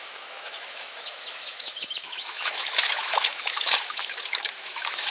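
Lake water splashing and dripping as a mirror carp is slipped back into the water, a patter of small splashes that grows busier about two seconds in.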